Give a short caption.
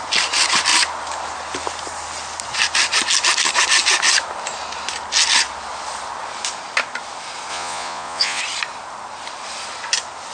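Campfire crackling under a steady sizzle, food frying in a pan over the fire.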